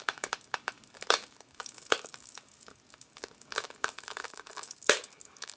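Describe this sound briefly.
A wooden stir stick scraping around the inside of a flexible plastic measuring cup of green-pigmented pour-on resin, with irregular sharp clicks and crackles as the thin cup wall flexes and crinkles.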